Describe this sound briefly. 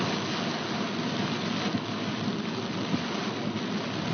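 Heavy typhoon rain on a moving car, heard from inside the cabin: a dense, steady hiss of rain on the roof and windscreen and tyres on the wet road, with the engine running underneath.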